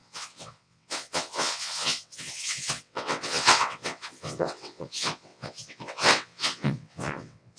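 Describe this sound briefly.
A trading-card hobby box and its packs being torn open: plastic wrap and pack wrappers crinkling and ripping in a quick, irregular run of crackles.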